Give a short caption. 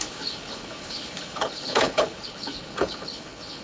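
A few sharp clicks and knocks from switching on and handling a partly dismantled Canon NP-3025 photocopier.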